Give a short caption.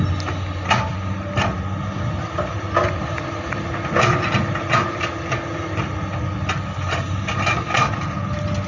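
Komatsu hydraulic excavator's diesel engine running steadily while loading soil into a dump truck, with scattered sharp knocks and clanks.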